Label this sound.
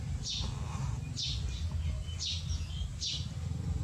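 bird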